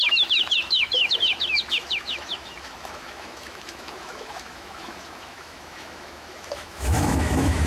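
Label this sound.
bird, engine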